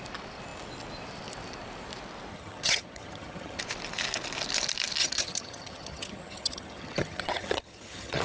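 A clear plastic lure box being handled: hard plastic crankbaits clicking and rattling in their compartments as one is picked out, then sharp clicks near the end as the lid is snapped shut. A river runs steadily in the background.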